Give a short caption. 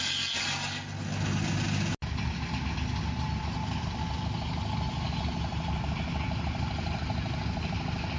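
36-inch circular sawmill blade cutting through a log: a loud, steady hissing rasp over the belt-driving Farmall tractor's engine.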